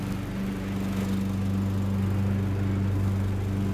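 Riding lawn mower's small engine running steadily as the mower drives across the lawn, a little louder from about a second in as it comes closer.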